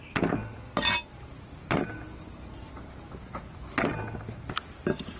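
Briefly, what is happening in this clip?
Cleaver chopping red chilies and garlic on a wooden chopping block: about six sharp knocks of the blade into the wood, unevenly spaced.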